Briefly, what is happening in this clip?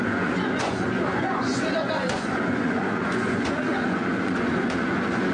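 Busy restaurant-kitchen noise: a steady rushing din with people talking in the background and a few scattered clicks and clatters.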